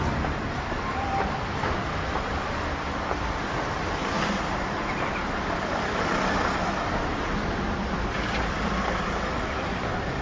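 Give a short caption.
Urban street traffic noise.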